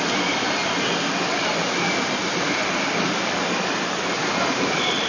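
Steady hubbub of a large crowd of protesters on foot, an even wash of noise with no single voice standing out.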